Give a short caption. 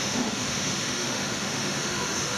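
Single-facer corrugating machine running steadily: a continuous, even mechanical noise with a faint steady hum under it.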